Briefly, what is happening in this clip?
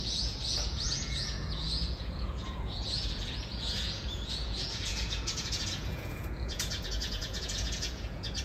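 Small birds chirping.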